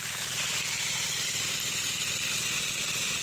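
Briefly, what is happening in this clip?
Steady outdoor background hiss at an even level, with a low steady hum beneath it and no distinct events.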